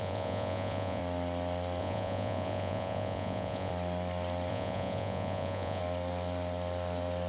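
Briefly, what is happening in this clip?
Boat motor running at a steady speed, a constant low hum with many even overtones that does not change pitch.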